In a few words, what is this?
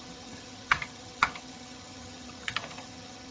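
computer keyboard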